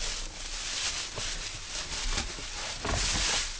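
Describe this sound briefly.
Plastic shopping bag rustling and crinkling as a cardboard shoebox is pulled out of it and opened.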